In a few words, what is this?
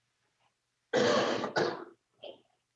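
cough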